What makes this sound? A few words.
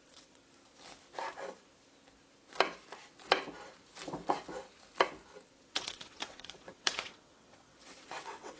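knife chopping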